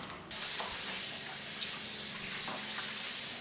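A single sharp knock, like a knife striking a wooden cutting board, then a steady hiss that starts abruptly about half a second in.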